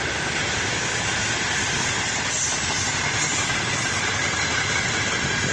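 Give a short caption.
Freight train's open gondola wagons rolling steadily past, the wheels rumbling and clattering on the rails with a faint steady high ringing above.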